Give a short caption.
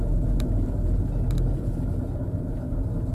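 Steady low rumble and hum inside a two-seat fixed-grip gondola cabin (Trojer, IMES cabin) travelling along its haul rope.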